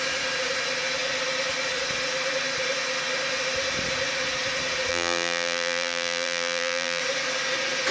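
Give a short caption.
FEBA F600 single-knife lathe slitter running while slitting a foam log: a steady machine hum with a constant mid-pitched whine over a hiss.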